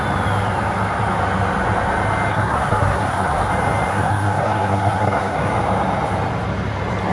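Radio-controlled scale truck running, a steady truck-engine drone with a low hum.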